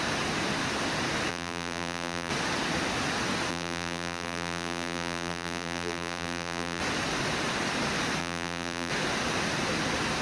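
Steady rush of river whitewater pouring over a waterfall.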